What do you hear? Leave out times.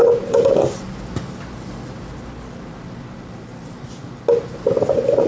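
Handling noise from a microphone pop filter and foam windscreen being fitted: bursts of rubbing, scraping and clicking.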